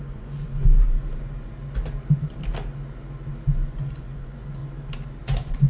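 Irregular clicks and taps of a computer keyboard and mouse, about half a dozen spread out, the loudest with a low bump about half a second in, over a faint steady low hum.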